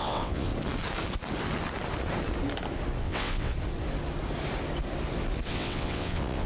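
Wind buffeting the microphone, a steady rumbling noise throughout. At the very start there is a brief splash as a released trout drops into the water.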